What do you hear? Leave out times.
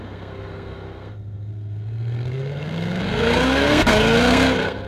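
Chevrolet C8 Corvette's V8 with Kooks long-tube headers and green catalytic converters, heard from the cabin through open windows, revving up hard under acceleration.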